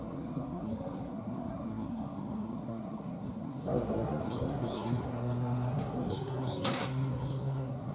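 Small-town street ambience: a steady low hum with a few faint bird chirps. The hum gets louder a little over three seconds in, and two short hissing noises come near the end.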